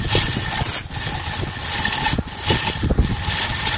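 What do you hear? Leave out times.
Wood lathe running with a steady motor whine while a hand-held turning tool cuts a spinning glued-up wooden cylinder, a rough continuous shearing of wood as shavings come off. The sound drops out briefly many times.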